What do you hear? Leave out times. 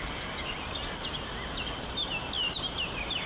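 Outdoor town ambience.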